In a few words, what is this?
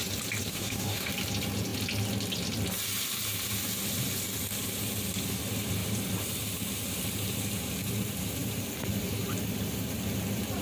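frying onions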